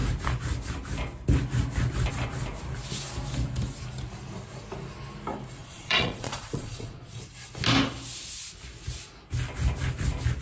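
Long thin wooden rolling pin (oklava) rolled quickly back and forth under the palms, with thin dough wrapped around it on a glass countertop: a fast rubbing and knocking rhythm. It pauses in the middle for two sharp knocks, the second the loudest, and the rolling starts again near the end.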